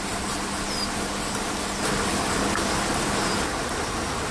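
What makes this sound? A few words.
insect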